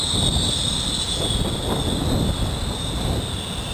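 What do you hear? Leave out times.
Sydney R-class tram running, heard as vibration carried up its trolley pole.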